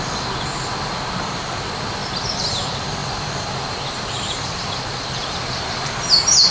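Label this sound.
songbird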